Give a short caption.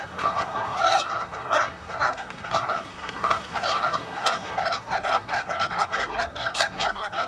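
A flock of geese honking without a break, many loud calls overlapping, as the geese squabble and fight among themselves.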